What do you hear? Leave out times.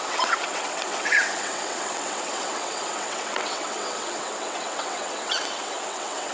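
Smooth-coated otters calling: short, scattered squeaky chirps, a few of them close together, over a steady high background hiss.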